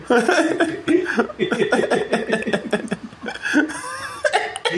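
People laughing: a long run of short, quickly repeated chuckles.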